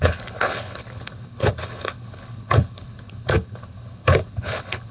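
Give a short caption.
Thick, butter-textured clay slime being kneaded, pressed and stretched by hand, making irregular sticky pops, clicks and crackles.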